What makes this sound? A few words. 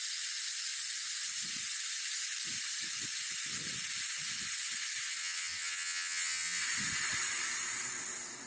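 air release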